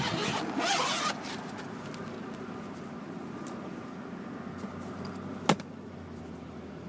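Zipper on a soft-sided pet crate being pulled open in a rasp of about a second and a half, followed by a single sharp click about five and a half seconds in, over a steady low hum.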